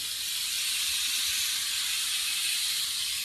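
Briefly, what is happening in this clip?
Wooden rain stick tipped slowly.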